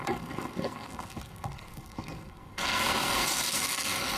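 Onions, bell pepper and cherry tomatoes frying in a pan on a camp stove. Two sharp clicks sound at the start, then a loud sizzle starts abruptly nearly three seconds in as dry orzo is poured in.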